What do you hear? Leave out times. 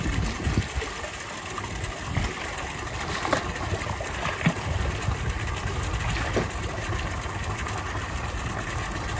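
Steady running water pouring into a penguin pool.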